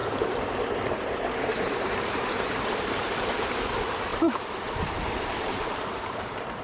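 Small woodland creek babbling steadily over a shallow riffle, growing fainter near the end. One short, sharp sound stands out about four seconds in.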